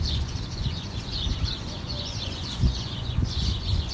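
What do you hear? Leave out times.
Small birds chirping steadily.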